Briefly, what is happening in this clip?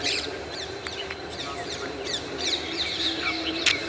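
Small birds chirping in many quick, high, downward-sliding notes.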